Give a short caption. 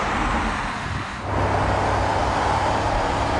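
Audi SQ8's 4.0-litre twin-turbo V8 running as the car drives along, its note dropping briefly as it goes past.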